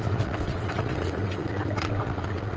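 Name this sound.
screwdriver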